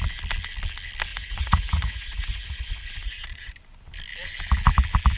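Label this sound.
fishing reel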